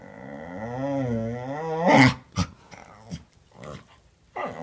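Samoyed "talking": one long, wavering, drawn-out vocal of about two seconds that grows louder and breaks off in a short loud burst. It is a bid for attention: he wants to be talked to.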